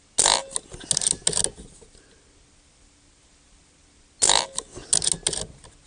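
Two shots from a Barra 1100Z .177 PCP air rifle, about four seconds apart. Each shot is followed by a few quick metallic clicks of the action being cycled to chamber the next pellet from the magazine. There is one more sharp click near the end.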